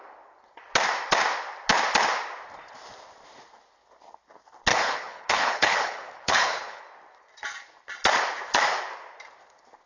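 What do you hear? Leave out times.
Semi-automatic pistol fired in quick pairs and short strings, about a dozen shots with pauses between the groups, each shot sharp with a short echoing tail.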